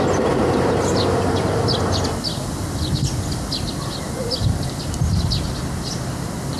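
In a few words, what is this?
birds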